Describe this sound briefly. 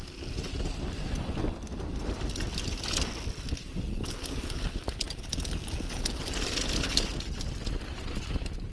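Mountain bike ridden fast along a dirt trail, recorded on the rider's camera: wind buffeting the microphone over the tyres' rolling noise, with frequent clicks, knocks and rattles from the bike over bumps.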